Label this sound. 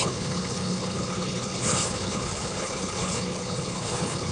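aerosol spray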